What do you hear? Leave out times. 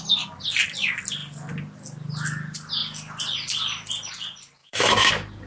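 Small birds chirping.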